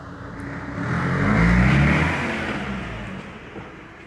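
A motor vehicle going past, its engine sound swelling to a peak about two seconds in and then fading away.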